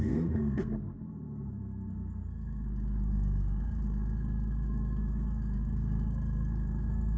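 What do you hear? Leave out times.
2004 Ford Ranger's 3.0-litre V6, recently started cold, idling through stock exhaust manifolds, no catalytic converters, a three-chamber Flowmaster muffler and a 3-inch dump over the axle.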